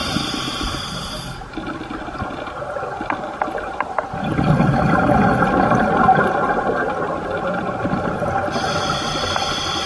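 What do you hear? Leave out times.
Scuba diver breathing underwater through an open-circuit regulator: three slow breaths, each with a hiss of air through the regulator and a rush of exhaled bubbles.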